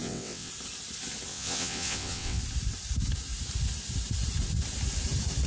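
Bacon-wrapped ground buffalo patties sizzling on the hot grates of a gas grill: a steady hiss, with some low rumbling and a couple of light knocks.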